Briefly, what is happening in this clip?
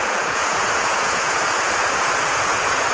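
Floodwater rushing steadily over a river weir, with wind buffeting the microphone.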